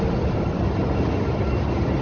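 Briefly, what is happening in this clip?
Loud, steady drone of a tanker's engine room machinery running, with a constant hum underneath.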